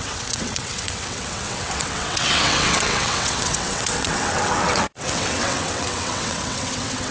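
Meat grilling over a charcoal fire: a steady crackling hiss with scattered sharp pops. It drops out for an instant about four and a half seconds in, then carries on.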